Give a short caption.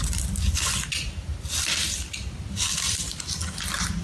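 Kitchen knife slicing through spring onion stalks on a plastic cutting board.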